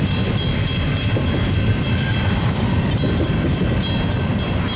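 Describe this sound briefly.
Union Pacific double-stack intermodal freight cars rolling steadily past, with wheels rumbling and clattering over the rails. A WCH mechanical crossing bell keeps ringing over the train noise.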